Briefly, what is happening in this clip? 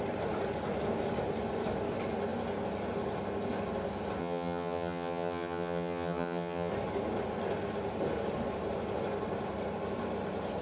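Girbau commercial front-loading washer running a hot wash: a steady motor hum with the swish of water and laundry tumbling in the turning drum.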